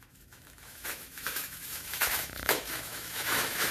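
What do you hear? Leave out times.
Plastic bubble wrap crinkling and rustling in irregular bursts as it is handled and pulled off a wrapped lightsaber hilt.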